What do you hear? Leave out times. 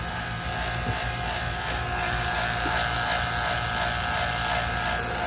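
HVAC refrigerant vacuum pump's electric motor running with a steady buzzing hum while it holds the RV air conditioner's refrigerant system in vacuum, before the refrigerant charge.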